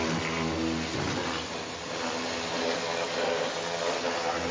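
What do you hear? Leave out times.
Pressure washer running steadily: the pump motor's hum under the hiss of the water jet spraying an engine bay.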